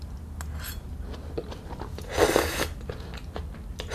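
Crisp crunching of roasted spaghetti squash strands: a faint crunch about a second in, a louder one lasting about half a second a little after two seconds in, and a short one near the end.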